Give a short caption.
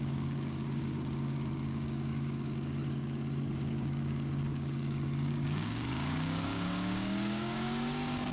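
Supercharged small-block Chevy V8 in an S-10 mini truck making a dyno pull.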